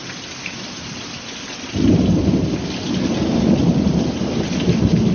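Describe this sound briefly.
Steady rainfall.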